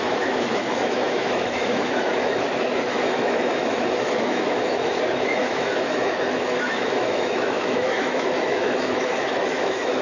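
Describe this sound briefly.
A freight train's ore wagons rolling past close by: a steady rattle and clatter of steel wheels on rail, with faint wheel squeal.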